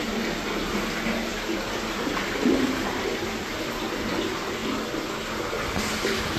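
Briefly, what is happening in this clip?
Hot spring water pouring steadily from spouts into a soaking pool, splashing and churning the surface.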